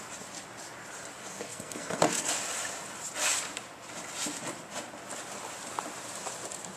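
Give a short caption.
A puppy pushes and mouths an empty plastic jug on a hard wooden floor.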